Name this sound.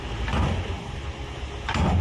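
heavy machinery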